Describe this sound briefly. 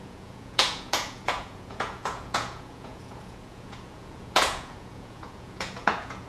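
Plastic screen bezel of a Dell Inspiron 15R 5537 laptop being pried off by hand, its retaining clips snapping loose one after another in sharp clicks, about twenty, some in quick runs of two or three.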